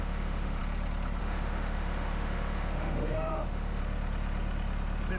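Kubota compact tractor's diesel engine idling steadily.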